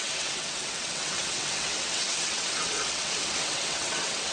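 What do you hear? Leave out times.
Sliced pork and kimchi sizzling steadily in a grill pan over a portable gas burner, while metal tongs stir the meat, scraping and clicking against the pan in several sharp clicks scattered through.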